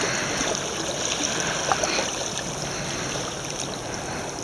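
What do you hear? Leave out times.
Small, gentle sea waves lapping at a sandy shoreline: a steady soft wash of water, with a couple of faint clicks.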